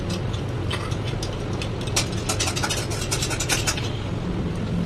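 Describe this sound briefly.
A small spoon clinking and scraping against stainless steel bowls as chopped vegetables are spooned into a mixing bowl.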